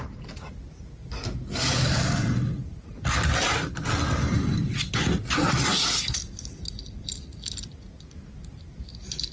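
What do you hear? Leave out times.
Tiny toy cars handled and set down on a hard tabletop: sharp taps and clinks of the little cars against the surface.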